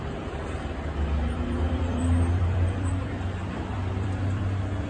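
Road traffic with trucks and cars going by: a low, steady engine rumble from heavy vehicles that swells a little about two seconds in.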